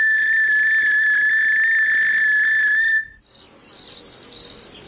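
Played-back voice message with no words: a loud, steady, piercing high tone that cuts off about three seconds in, followed by quieter high chirping in short pulses a few times a second, like crickets.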